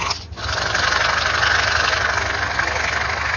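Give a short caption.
Ballpoint pen scratching across paper in quick hatching strokes, faint.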